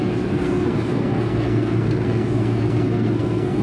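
Steady low hum inside a Toyohashi Railway 3500-series tram car while it stands still, with no change in pitch or level.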